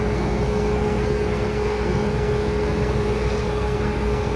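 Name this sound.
car engine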